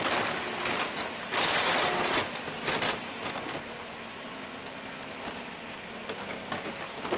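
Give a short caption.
Clicking and metallic rattling come in several bouts as the emergency release lock is worked with its key.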